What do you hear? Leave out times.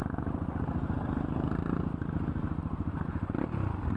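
Motorcycle engine running under way.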